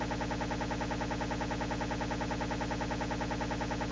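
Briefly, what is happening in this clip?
A steady, unchanging buzzing hum with a fast, even flutter, no rise or fall and no breaks.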